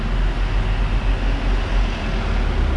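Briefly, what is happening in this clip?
Idling car engine heard from inside the cabin: a steady low rumble.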